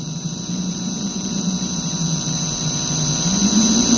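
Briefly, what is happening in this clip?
A steady electrical hum with a thin high whine above it.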